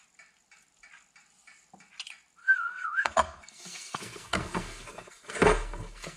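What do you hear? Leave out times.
Hand assembly of a small plastic RC gearbox (transfer case): scattered light clicks and taps of small parts and tools.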